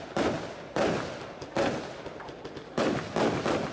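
Aerial fireworks bursting overhead in quick succession: about seven sharp bangs at uneven intervals, each trailing off in a rumbling echo.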